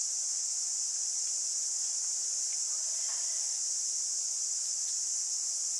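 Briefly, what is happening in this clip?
A steady, high-pitched insect chorus buzzing.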